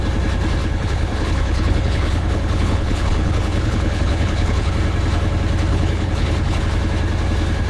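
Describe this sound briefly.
Engine of a small wooden river boat running loud and steady under way, a deep hum with water rushing past the hull.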